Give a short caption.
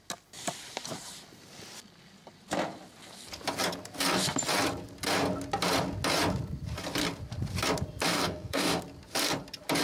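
Compost being rubbed and pushed back and forth across a wire-mesh sieve on a wooden frame, sifting into a wheelbarrow below.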